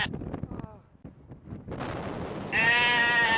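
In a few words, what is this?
sheep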